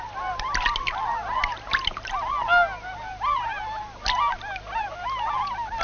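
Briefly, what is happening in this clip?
A flock of waterfowl calling continuously, many short calls overlapping.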